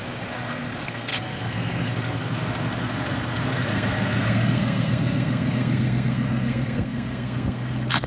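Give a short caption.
Hot rod engine running while under way, heard from on board.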